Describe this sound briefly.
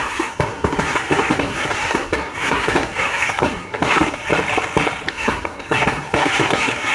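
Fireworks going off in a dense, continuous stream of rapid crackles and pops.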